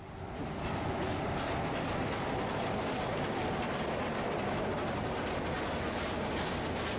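Steam locomotive 625 100, an FS class 625 2-6-0, passing close under the vantage point and working steam, with a fast, steady, regular beat over the run of the train on the rails. The sound swells in over about the first second and stays loud.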